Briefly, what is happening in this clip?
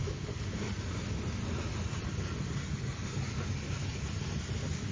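CSX manifest freight train's gondolas and boxcars rolling past close by: a steady, heavy rumble of steel wheels on rail, with a clickety-clack of wheels over rail joints.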